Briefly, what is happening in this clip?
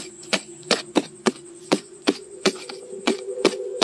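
Wooden digging stick jabbing into hard-packed soil.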